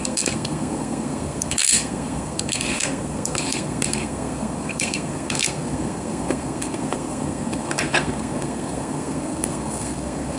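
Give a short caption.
Small hard plastic toy pieces clicking and tapping against a miniature plastic toy frying pan and its lid as they are handled.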